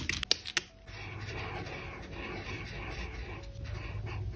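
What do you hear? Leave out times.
Clicks and clatter of pens being handled in a clear plastic pencil case.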